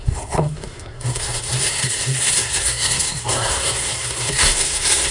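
Subscription snack box and its packaging being handled and rummaged through: continuous rustling and scraping, with one knock about a third of half a second in.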